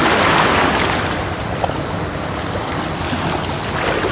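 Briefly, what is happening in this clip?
Small sea waves washing over a rocky, seaweed-covered shore.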